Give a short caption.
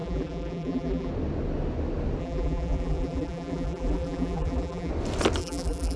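Steady low rumble of wind buffeting the microphone.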